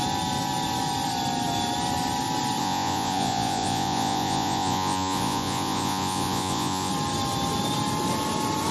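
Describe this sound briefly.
Quadcopter drone's electric motors and propellers whining loudly over a steady hiss.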